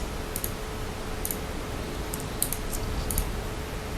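Several faint computer mouse clicks, scattered and some in quick pairs, as objects are picked in the software, over a faint steady hum.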